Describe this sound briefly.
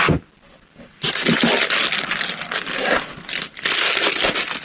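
Plastic packaging bag crinkling and rustling in irregular spells as a power cord is handled and pulled out of it.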